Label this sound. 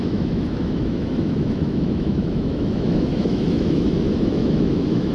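surf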